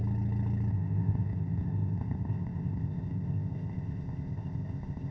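Exhaust of a 2003 Audi A4 Avant's 1.8T turbocharged four-cylinder engine idling steadily after a cold start, heard at the tailpipes. It runs through a custom 3-inch stainless downpipe and 2.5-inch pipes into a chamber and splitter, exiting at the stock tips.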